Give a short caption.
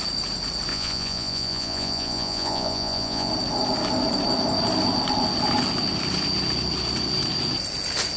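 Insects keep up a steady, high-pitched drone, with faint rustling and scattered small clicks.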